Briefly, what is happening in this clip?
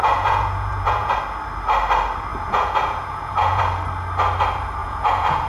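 Recorded steam exhaust chuffs from the speaker of a sound-equipped HO scale 2-8-8-2 Mallet model steam locomotive moving slowly.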